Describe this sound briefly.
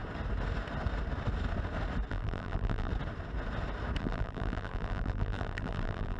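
Wind rushing over the microphone of a moving motorcycle, with the motorcycle's engine running steadily underneath. It is loud and continuous.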